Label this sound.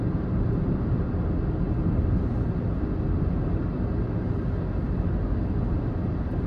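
car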